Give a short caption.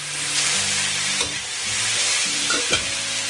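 White beech mushrooms sizzling in hot oil in a wok while a spatula stir-fries them, scraping and tapping against the pan again and again.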